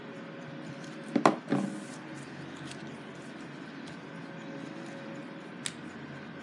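A screwdriver set down on a workbench covered with paper towels: two quick knocks close together about one and a half seconds in, followed by a brief hiss, then a single light tick later on.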